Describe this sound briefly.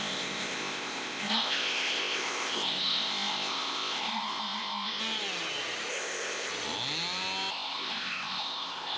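Wood-Mizer LT40 portable band sawmill cutting through a log, the band blade running in the wood.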